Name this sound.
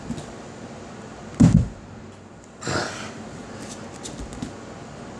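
body thump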